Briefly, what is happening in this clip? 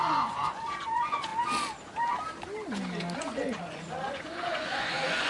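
Soft, indistinct voices with wavering pitch.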